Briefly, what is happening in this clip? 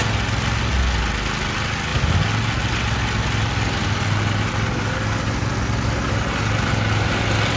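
Riding lawn mower engine running with a steady hum.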